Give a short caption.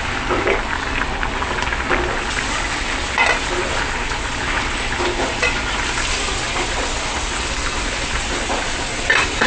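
Instant ramyun broth simmering in an aluminium pot with a steady hiss. Several sharp metal clinks of a ladle and the pot lid sound over it.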